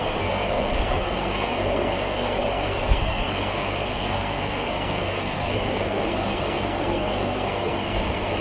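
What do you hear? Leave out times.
Steady low hiss of room tone.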